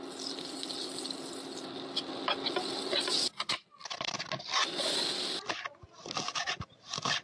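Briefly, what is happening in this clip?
A steady faint hiss with a low hum as oil goes into a nonstick frying pan on the stove.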